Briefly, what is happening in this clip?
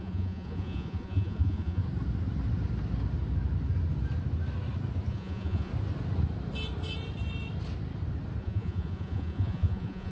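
Steady low rumble of a vehicle travelling on the road.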